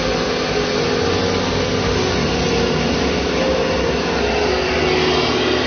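High-pressure drain jetter (pressure-washer pump) running steadily, driving water through its blue hose to flush a blocked drain pipe, with the hiss and splash of the jet.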